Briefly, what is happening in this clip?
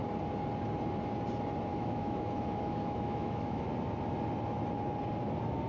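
Cabin noise of a Boeing 777-300ER in its climb: the steady roar of the GE90-115B engines and airflow heard from a window seat near the engine.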